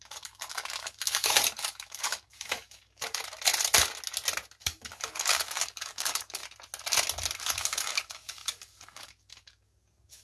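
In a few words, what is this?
plastic bag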